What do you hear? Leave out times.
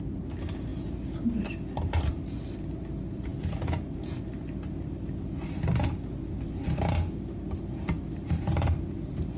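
A kitchen knife filleting a morwong on a wooden chopping board: a string of short, irregular scraping and clicking strokes as the blade works through the scaly skin and along the bones.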